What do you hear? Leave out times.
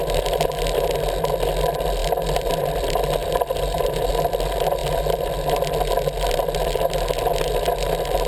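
Steady wind and road rumble on a camera riding a moving vehicle along a rough lane.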